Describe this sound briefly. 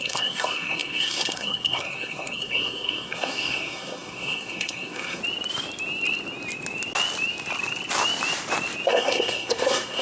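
A night chorus of small frogs.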